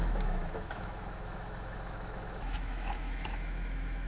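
A steady low rumble like an idling engine, with a few faint clicks.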